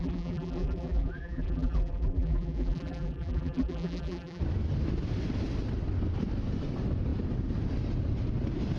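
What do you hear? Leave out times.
A CSX freight train's diesel locomotive sounding its multi-tone air horn for the grade crossing: two long blasts.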